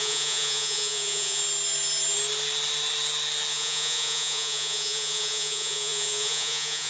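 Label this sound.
rotary tool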